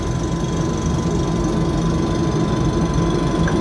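Steady machine hum of running laboratory equipment, with a thin steady tone over it. Faint light ticks come in near the end, about three a second.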